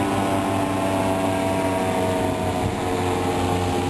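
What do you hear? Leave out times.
Hovercraft engines and caged thrust propellers running at speed: a loud, steady drone with several tones that drift up and down in pitch.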